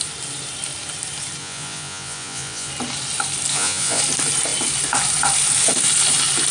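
Sliced onions and chopped tomatoes sizzling in hot oil in a nonstick kadai, with a slotted spatula scraping and stirring them. The sizzle grows louder over the second half.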